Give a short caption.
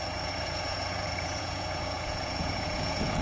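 Kirovets K-700 tractor's diesel engine running steadily under load while pulling a plough, with a thin high whine over the engine note.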